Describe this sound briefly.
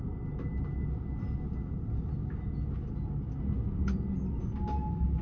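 Steady low drone of city buses and trams standing at a stop.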